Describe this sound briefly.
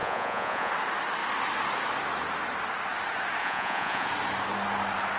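Road traffic noise.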